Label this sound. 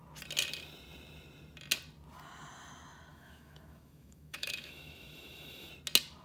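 incentive spirometer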